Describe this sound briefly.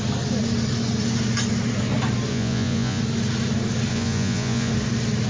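Food sizzling and frying on a hot griddle over a steady low hum.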